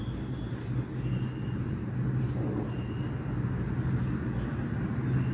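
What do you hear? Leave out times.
Steady low background rumble and hum.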